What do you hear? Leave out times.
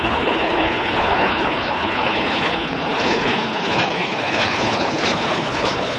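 Twin-engine Airbus A330 jet airliner at takeoff thrust, lifting off and climbing away: a steady, loud engine roar with a thin high whine on top.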